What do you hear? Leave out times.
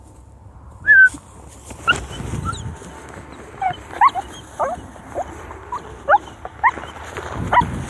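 Puppy whimpering in about a dozen short, high whines, some rising and some falling, with rustling in dry grass.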